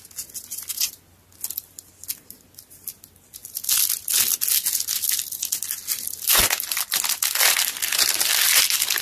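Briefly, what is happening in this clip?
Crinkly plastic lollipop wrapper being tugged and torn off by hand.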